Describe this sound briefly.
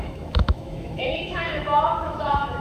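A person talking in a large gym.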